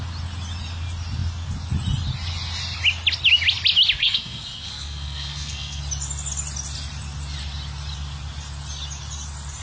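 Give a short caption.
Golden whistler (kancilan emas) calling.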